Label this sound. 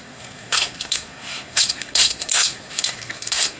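vegetable peeler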